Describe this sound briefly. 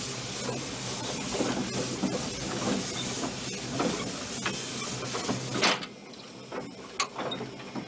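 Narrow-gauge steam locomotive Dolgoch heard from its footplate.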